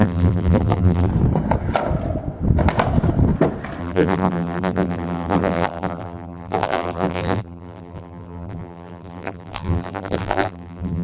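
Skateboard wheels rolling on concrete, with repeated sharp clacks and slaps of the board hitting the ground. It gets quieter about two-thirds of the way in, leaving only a few scattered knocks.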